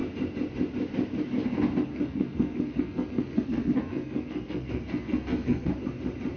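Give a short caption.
Passenger train running along the line, heard from inside a moving carriage: steel wheels rolling on the rails with a fast, even clatter over a steady low hum.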